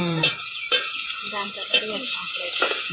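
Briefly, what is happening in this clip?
Steel ladle stirring onions frying in oil in a steel pot.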